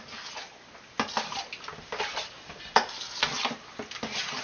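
A spoon stirring a thick ricotta and tomato-sauce mixture in a stainless steel mixing bowl, knocking and scraping against the metal sides in irregular clinks.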